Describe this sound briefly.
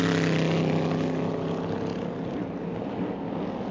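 Supercharged inboard engine of a flat-bottom race boat running at speed past close by: a steady engine note.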